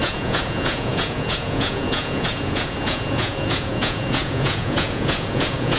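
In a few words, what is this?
bag-making machine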